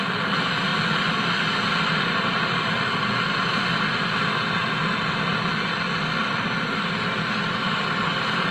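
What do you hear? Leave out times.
Gas brazing torch flame running steadily, a loud hissing roar with a tonal hum, as a refrigerator's charging valve is brazed onto its copper tubing.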